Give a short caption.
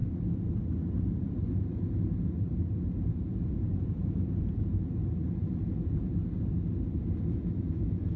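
Steady low rumble inside the cabin of an Airbus A321-231 climbing shortly after takeoff: its IAE V2500 engines and the airflow past the fuselage, unchanging throughout.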